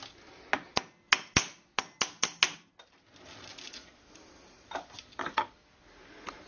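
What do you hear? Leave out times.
Sharp metal clicks and taps at a three-jaw lathe chuck while copper jaw covers are fitted over its jaws.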